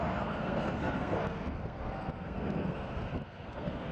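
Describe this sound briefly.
Wind buffeting the microphone as a loud, uneven rumble, with crowd chatter underneath.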